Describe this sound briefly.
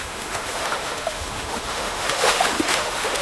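Aquarium water trickling and gurgling: a faint, steady splashing with fine crackle that swells and eases now and then.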